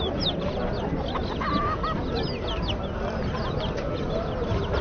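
Chickens clucking and calling, mixed with many short high chirps, over a steady background hubbub.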